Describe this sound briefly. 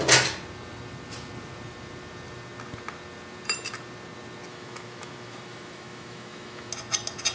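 Metal clinks and light scraping as a wheel-balancing stand's centering cone is fitted onto its axle at the wheel hub and its set screw tightened.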